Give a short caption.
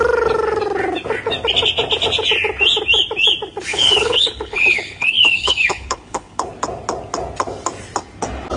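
Chinese hwamei singing: several fast runs of rapidly repeated low notes mixed with high, quickly warbled whistled phrases.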